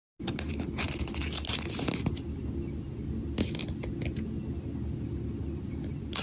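Close-miked handling of small plastic toy pieces and a cardboard card: a burst of crinkling and crackling starting about half a second in, then scattered single clicks and taps over a steady low hum.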